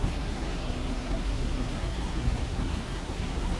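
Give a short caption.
Water pouring over a dam spillway and churning below it: a steady rushing noise, heaviest in the low end.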